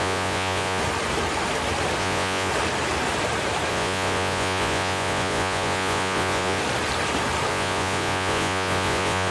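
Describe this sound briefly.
Wide, shallow river flowing over a stony bed and small riffles: a steady rush of running water.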